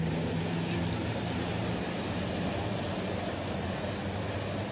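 A car driving through deep floodwater, its engine a steady low hum under the rush of water and heavy rain.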